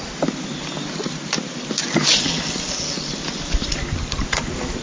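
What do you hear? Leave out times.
A few sharp clicks.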